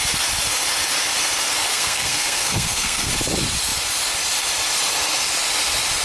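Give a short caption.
Oxy-fuel cutting torch cutting through thick steel plate, a loud, steady hiss of the flame and cutting-oxygen jet.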